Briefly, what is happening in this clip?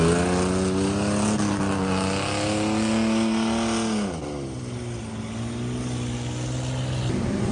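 Pickup truck engines revving hard while the trucks drive and spin their tyres through deep mud. The pitch winds up and falls back several times.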